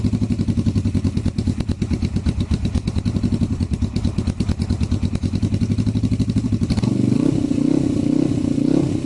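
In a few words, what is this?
motorcycle engine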